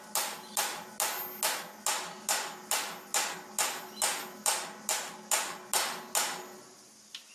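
A hammer tapping steadily on metal, about sixteen even strikes a little over two a second, each with a short metallic ring, stopping about six and a half seconds in. It is driving a new slip ring down onto a Ford Falcon alternator's rotor shaft until it bottoms out.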